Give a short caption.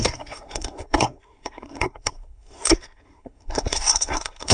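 A series of sharp knocks and clacks, about a dozen, six of them loud.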